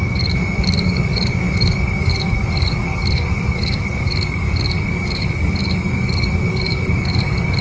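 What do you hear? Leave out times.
Night insects calling.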